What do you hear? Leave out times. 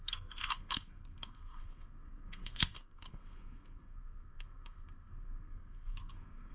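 Kimber semi-automatic pistol being handled, its slide and action giving sharp metallic clicks in a few short clusters.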